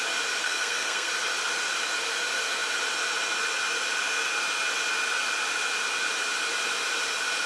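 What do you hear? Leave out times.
Handheld craft heat gun blowing hot air steadily, a constant rushing whir with a few steady tones in it, as it melts embossing powder on a stamped paper image.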